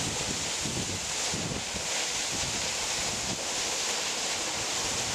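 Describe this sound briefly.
Waterfall: a steady, loud rush of falling water.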